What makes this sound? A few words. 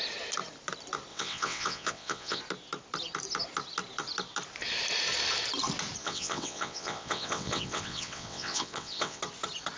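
hammer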